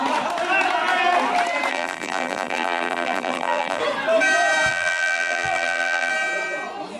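Spectators talking and shouting around a basketball court, then a basketball game horn sounds, one steady blast of about two and a half seconds starting near the middle, the loudest sound here.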